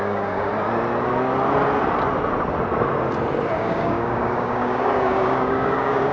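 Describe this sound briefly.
Yamaha FZ6 Fazer 600 inline-four motorcycle engine pulling away from a standstill.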